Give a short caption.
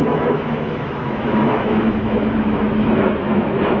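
Airbus A320neo's Pratt & Whitney PW1100G geared turbofans at climb power as the airliner passes overhead just after takeoff and climbs away: loud, steady jet noise with a low drone and a thin whine.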